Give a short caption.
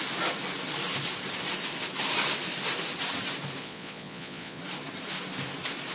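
Thin plastic bag crinkling and rustling as hands work it off frozen chicken wings in a bowl of water.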